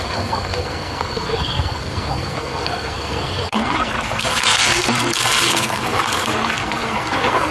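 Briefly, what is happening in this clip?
Shallow forest stream trickling and sloshing.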